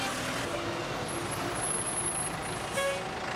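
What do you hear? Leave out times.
Street traffic with buses running past at close range.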